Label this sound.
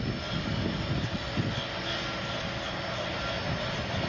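track machinery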